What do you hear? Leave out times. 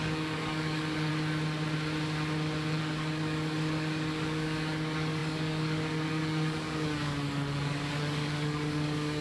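Cessna C208 Caravan's PT6A turboprop engine running with its new five-bladed propeller turning.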